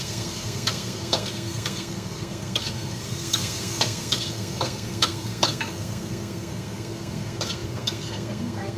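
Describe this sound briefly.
Marinated pork cubes sizzling in a wok over a gas flame while a metal spatula stirs and scrapes through them. Sharp clinks of the spatula against the wok come now and then.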